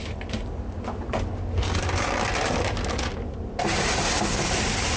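Light rustling and handling noises, then about four seconds in a raw ground-beef hamburger patty goes into a hot skillet and starts sizzling loudly and steadily.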